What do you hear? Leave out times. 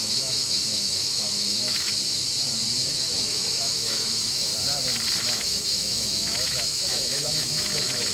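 A steady, high-pitched chorus of insects buzzing without a break, with the low chatter of a group of people talking beneath it.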